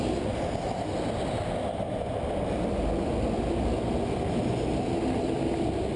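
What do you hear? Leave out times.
Steady wind and road noise from a moving bicycle, heard from a camera mounted on the bike.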